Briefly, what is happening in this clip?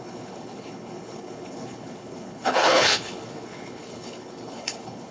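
Handling noise from a metal valve spring compressor tool being worked by gloved hands.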